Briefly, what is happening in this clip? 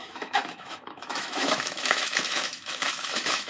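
Blind-box packaging being opened by hand.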